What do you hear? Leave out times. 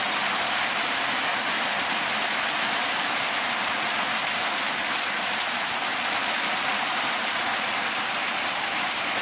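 Heavy rain falling steadily on leaves and vegetation, an even, unbroken hiss of downpour.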